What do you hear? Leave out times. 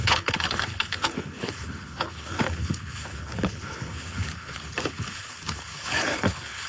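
Irregular clicks and scrapes of boots and trekking-pole tips on rock as a hiker climbs a steep, rocky slope, over low rumbles and a faint hiss.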